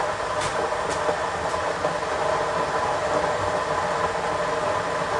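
Steady whirring hum of a kitchen appliance motor and rushing air, with a couple of light clicks about half a second in.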